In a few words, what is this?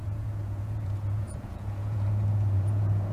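background rumble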